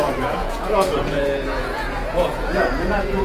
Schaerbeek, Rue de lAgriculture, Groupe scolaire Georges Primo School
Schaerbeek, Rue de lAgriculture, Groupe scolaire Georges Primo.
Children and parents, bring the noise!